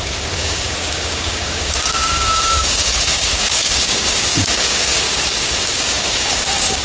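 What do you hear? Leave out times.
Rustling and handling of a leafy branch against a steady low rumble.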